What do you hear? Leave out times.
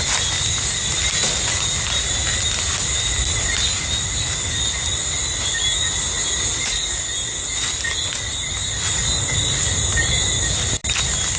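Night insect chorus, crickets and other insects trilling steadily at several high pitches, over a low rumble with scattered light clicks.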